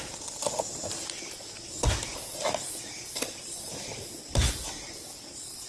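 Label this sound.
strikes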